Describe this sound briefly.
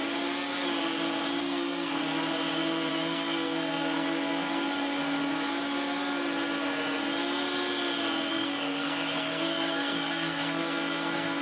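Prolux CTX water-filtration canister vacuum running steadily.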